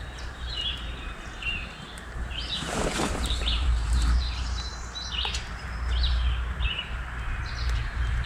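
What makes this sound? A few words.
bird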